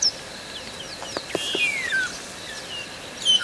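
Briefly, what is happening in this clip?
Birds calling throughout: many short, descending whistles and chirps from several birds.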